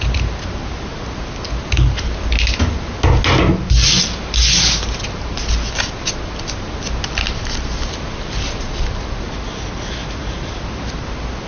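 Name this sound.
scissors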